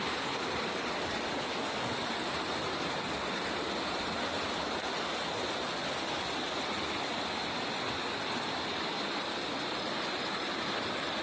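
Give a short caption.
A shallow, rocky river rushing over stones: a steady rush of running water.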